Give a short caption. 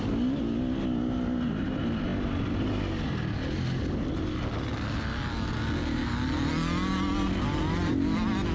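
Four-stroke single-cylinder engine of a KTM 350 SX-F motocross bike heard on board, revving up and down over and over as the throttle is opened and closed around the track.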